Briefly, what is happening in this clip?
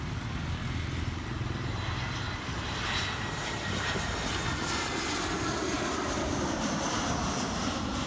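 Two twin-engine jet airliners passing low on landing approach, one after the other. Each swells into a loud jet rumble with a whine that falls in pitch as it goes by.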